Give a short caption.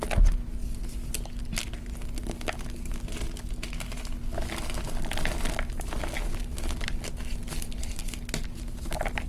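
Blocks of gym chalk crushed and crumbled by hand in a plastic bowl of powder.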